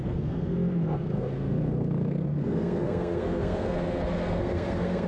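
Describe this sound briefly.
Snowbike engine running hard, its revs rising and falling with the throttle.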